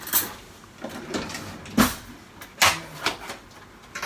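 Kitchen clatter: four or five separate sharp knocks and clacks of things being handled and set down on a counter, the loudest about three seconds in.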